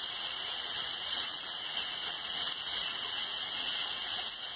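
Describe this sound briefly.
Onion, cabbage and chicken sizzling as they sauté in an aluminium pan, a steady frying hiss.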